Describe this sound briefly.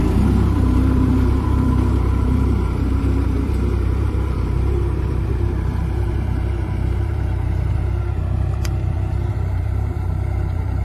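New Holland tractor's diesel engine running steadily under load as it pulls a tine cultivator through stubble, slowly growing fainter as the tractor draws away.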